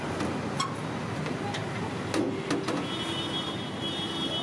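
Busy street ambience with steady traffic noise, broken by a few sharp clicks in the first three seconds and a steady pitched tone over the last two seconds.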